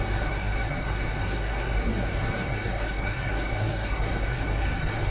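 Steady low electrical mains hum with faint steady whine tones in the recording's background, with a few faint clicks and a soft low bump near the end.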